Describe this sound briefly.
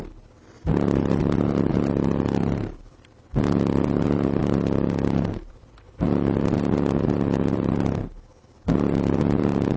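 Heavily distorted bass from a 15-inch Kicker L7 subwoofer in a ported enclosure tuned to 25 Hz, played at high output.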